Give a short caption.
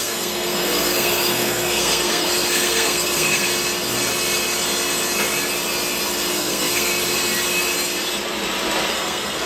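Table saw ripping oak boards, a steady, dense cutting noise through the last two-thirds.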